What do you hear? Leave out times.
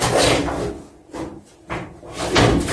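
Magnet-backed canvas painting being pushed and slid against a steel shipping-container wall: irregular rubbing and scraping, with a few sharp knocks.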